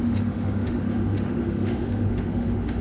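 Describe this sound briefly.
Oven running while the dish bakes.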